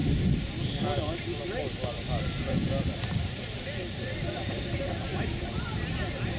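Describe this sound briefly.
Distant voices of players and spectators calling out across an open soccer field, over a low rumbling background noise.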